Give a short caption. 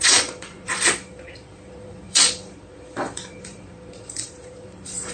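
Close-up mouth sounds of eating steamed crab meat, with a string of short sucks and smacks as the meat is taken off the shell at the lips.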